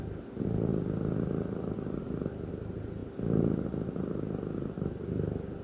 Sound effects > Animals
Cat purring calm close recording
Calm and soft cat purring recorded at close range. Relaxing and steady. Recorded from my own cat, with a smartphone microphone (Samsung Galaxy S22).